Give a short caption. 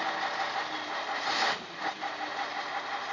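Demag AC 205 all-terrain crane's diesel engine running steadily.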